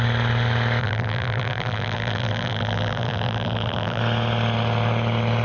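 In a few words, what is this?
tractor engine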